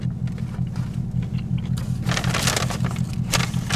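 Steady low hum of a car idling, heard inside the cabin, with a brief rustle a little past halfway and a single sharp click soon after.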